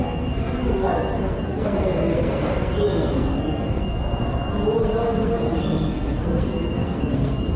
Ambience at Delancey Street/Essex Street station train, passengers are waiting for the F train to arrive.